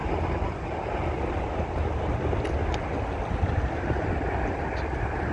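Steady outdoor noise of wind rumbling on the microphone and water lapping at the shore, with a few faint high ticks.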